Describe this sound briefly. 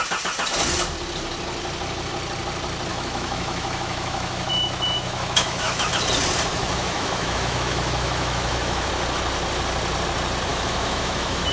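Twin Volvo Penta inboard marine engines cold-started.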